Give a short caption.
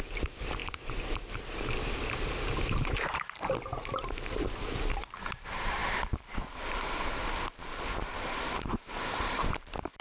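Fast river water rushing steadily over rapids.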